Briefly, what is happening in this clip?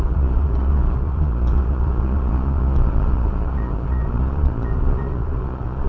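Steady low road and engine rumble inside a moving car's cabin.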